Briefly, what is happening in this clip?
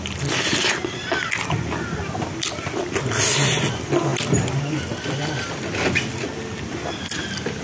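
Close-up mukbang eating sounds: a man chewing and smacking on mouthfuls of rice eaten by hand, with irregular sharp clicks throughout.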